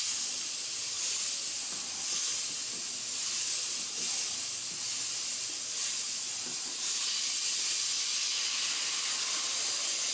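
Iwata Eclipse airbrush hissing steadily on about 80 PSI of air. It swells louder briefly a few times, then more strongly for a couple of seconds around seven seconds in, as it sprays mostly air with a little opaque white paint to build a starburst highlight.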